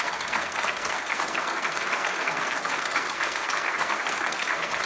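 Wedding guests applauding steadily, a roomful of hands clapping at once, greeting the couple's first kiss as husband and wife.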